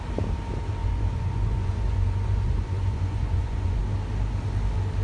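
A river water taxi's engine running with a steady low drone, along with the rush of wind and water past the moving boat.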